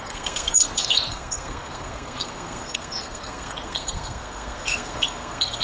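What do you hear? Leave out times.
Small songbirds chirping.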